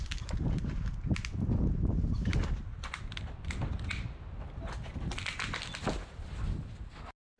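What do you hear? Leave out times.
Small dead spruce tree cracking and snapping as it is pushed over and falls into the snow, dry branches breaking off in a run of sharp cracks.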